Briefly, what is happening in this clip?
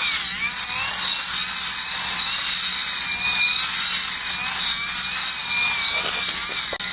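Microwave turntable synchronous motor and its reduction gearing whining as the shaft is cranked fast by hand to generate power for a USB charger.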